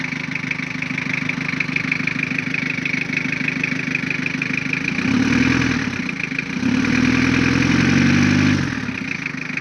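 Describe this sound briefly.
Toyota 3L 2.8-litre four-cylinder diesel engine idling.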